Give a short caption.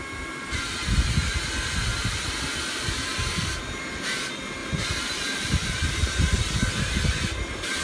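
Wall-climbing RC toy car's suction fan and small electric motors whining steadily at a high pitch as it drives. The whine cuts out briefly several times.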